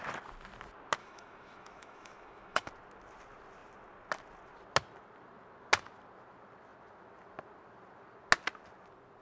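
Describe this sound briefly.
Dry dead branches being broken up for firewood: about eight sharp wooden cracks at irregular intervals.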